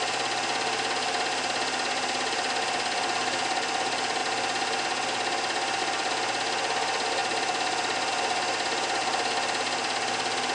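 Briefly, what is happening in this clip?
Film projector running steadily: the fast, even clatter of its mechanism feeding film, with a constant hum on top.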